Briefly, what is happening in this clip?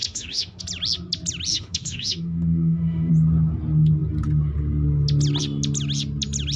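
Ciblek gunung (a prinia) singing in bursts of rapid, high, chattering notes.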